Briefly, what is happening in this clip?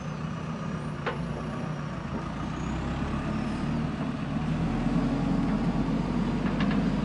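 Diesel engines of a JCB 3DX backhoe loader and a dump truck running steadily at idle-to-working speed.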